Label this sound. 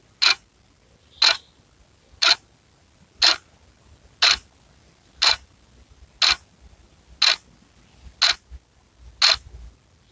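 clock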